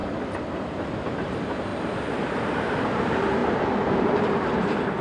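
Freight cars of a short train rolling past, their wheels rumbling steadily on the rails and growing a little louder midway through.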